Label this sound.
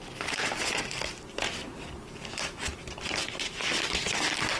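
plastic bag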